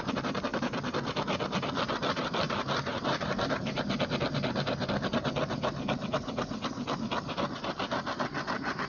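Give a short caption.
Handheld gas torch burning steadily, its flame hissing with a rapid fine flutter, played over wet acrylic pour paint.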